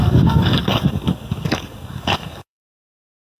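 Light footsteps on gravel and a few faint knocks from a wooden board being picked up and handled, then the sound cuts off abruptly to silence near the end.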